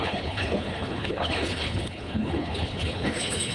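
Pakistan Railways passenger coaches rolling past at close range: a steady rumble of wheels on rail, with now and then a knock as wheels cross the rail joints.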